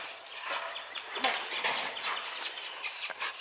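Steel hog trap rattling and clanking with scattered sharp knocks as its gate is raised and a trapped doe scrambles inside, bolting out near the end.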